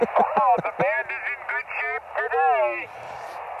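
Another amateur station's voice, laughing and talking, received on 10-meter single sideband through the Yaesu FT-818's speaker, thin and narrow over a steady band of receiver hiss. The hiss and voice cut off just before the end as the operator keys up to reply.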